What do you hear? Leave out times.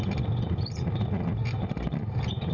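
Off-road vehicle driving along a rough dirt trail: a loud, steady engine drone with scattered rattles and clicks over the bumps.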